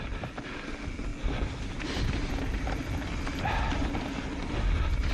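Evil Wreckoning LB mountain bike riding fast down a dirt forest trail: tyres rolling over dirt, roots and leaves, with the bike rattling and clicking over bumps above a steady low rumble.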